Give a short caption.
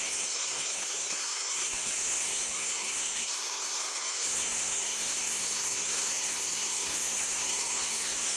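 Handheld angle grinder running steadily with a high whine, its abrasive disc grinding the steel blade of a billhook (aruval sickle).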